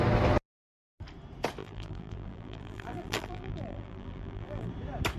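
Heavy train running close by, cut off abruptly about half a second in. After a brief gap comes the steady hum of a standing WAG-12B electric locomotive, broken by sharp cracks about every one and a half to two seconds.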